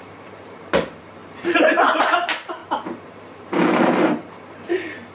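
A plastic water bottle is flipped and lands upright on a table with one sharp knock about a second in, followed by more short knocks and bursts of men's voices and laughter.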